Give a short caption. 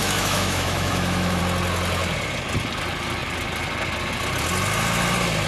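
A 1989 John Deere 410C backhoe loader's diesel engine running as the machine drives and turns, its pitch rising and falling with the throttle.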